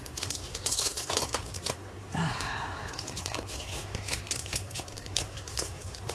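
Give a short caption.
Cardboard mailing package being torn open by hand, with irregular crackling, ripping of packing tape and paper, and crinkling plastic wrap around the contents. A steady low hum sits underneath.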